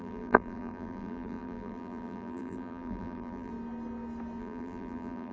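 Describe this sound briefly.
Steady electrical hum made of several fixed tones.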